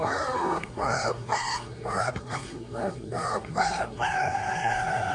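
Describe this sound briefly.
A puppy howling.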